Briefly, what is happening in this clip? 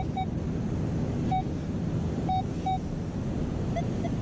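Surf and wind on the microphone, with a metal detector giving short, repeated beeps on one steady mid-pitched tone in scattered clusters as it is passed over a buried target.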